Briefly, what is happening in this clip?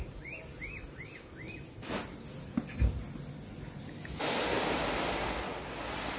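A large wool carpet being unrolled and spread over a tiled floor: soft thumps and knocks as it is dropped and pushed along.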